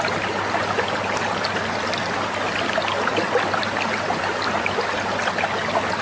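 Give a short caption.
Flowing water, a steady babbling trickle with many small sharp ticks scattered through it.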